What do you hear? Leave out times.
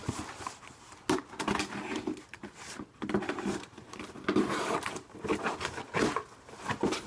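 A parcel being opened and unpacked by hand: irregular rustling, crinkling and tearing of packaging, with a few sharp clicks and knocks.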